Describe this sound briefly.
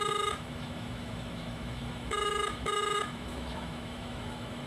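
Ringback tone of an outgoing call heard through a mobile phone's loudspeaker, meaning the other phone is ringing and not yet answered.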